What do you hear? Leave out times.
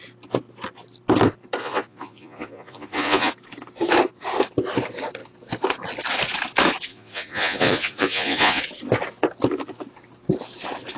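Plastic-wrapped trading card packs and their cardboard box being handled and unwrapped: irregular crinkling and tearing of the plastic wrap, with sharp clicks and taps throughout.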